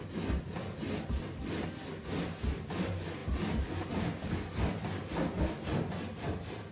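Handsaw cutting through a length of coving held in a plastic mitre box, with quick, even back-and-forth strokes, about three a second.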